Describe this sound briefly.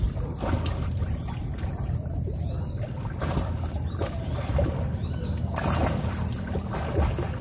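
Swimmers splashing in calm estuary water, over a steady low rumble, with a few short low thumps.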